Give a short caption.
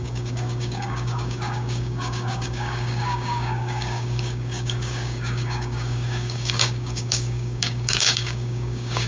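Coloured pencil scribbling rapidly back and forth on paper to shade in a solid patch, over a steady low hum.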